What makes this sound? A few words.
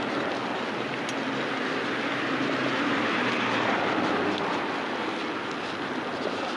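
street noise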